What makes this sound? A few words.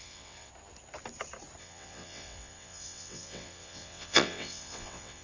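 car bonnet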